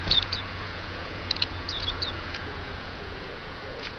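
Japanese white-eye giving short, thin high calls: a quick cluster at the start and another about one and a half to two and a half seconds in, over a steady low hum.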